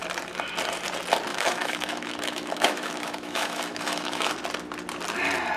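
Thin plastic fish shipping bag crinkling and crackling as it is cut open near the top with a sharp blade and handled, irregular and continuous.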